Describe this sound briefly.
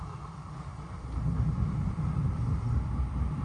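PATCO Speedline rapid-transit train running on its rails, heard from inside the front car.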